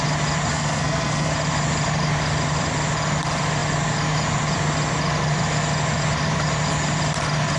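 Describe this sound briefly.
A steady low hum over a noisy background, with no change in level.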